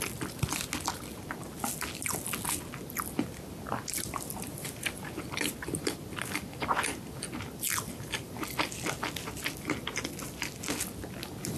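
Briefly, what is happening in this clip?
Chewing and mouth sounds of a person eating soft strawberry cream sponge cake, with many sharp, irregular wet clicks and smacks.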